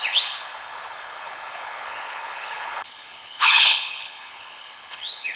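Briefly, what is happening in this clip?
Yellow wattlebird calling: a run of quick rising whistled notes.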